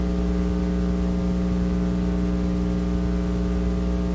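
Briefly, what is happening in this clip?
Steady electrical mains hum: a low buzz with a stack of overtones and a faint high-pitched whine above it.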